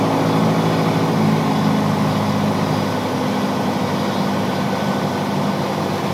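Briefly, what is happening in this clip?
Piper PA-28's piston engine and propeller droning steadily, heard inside the cabin on landing approach.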